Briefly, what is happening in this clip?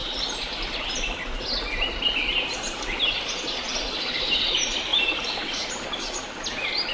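Many small birds chirping and twittering continuously over a steady background hiss, in a dense chorus of short, high calls.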